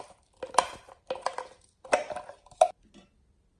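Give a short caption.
Glossy slime being squeezed out of soft plastic fruit-shaped containers and worked by fingers: sticky wet crackles, clicks and squelches in irregular spells.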